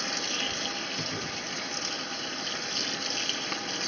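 Kitchen faucet running steadily onto dyed wool in a plastic colander in a stainless steel sink, rinsing out excess pokeberry dye.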